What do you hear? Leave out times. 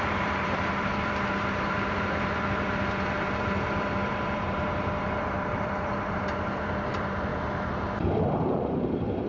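Jet engines of a large military transport aircraft running steadily with a whine.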